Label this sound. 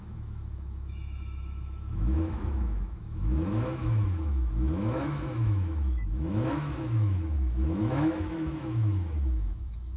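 car engine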